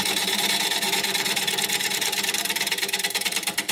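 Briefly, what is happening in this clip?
A 5/8-inch bowl gouge cutting into a hard cherry plum bowl blank spinning on a wood lathe at about 550 RPM, a loud fast rhythmic chatter.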